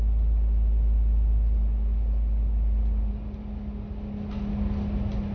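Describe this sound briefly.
A Citybus bus driving along, heard from inside the cabin: a steady engine and drivetrain hum over a deep road rumble, with light rattles.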